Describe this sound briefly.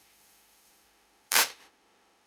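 Unboxing handling noise from a smartphone's cardboard box and the phone: a rustle.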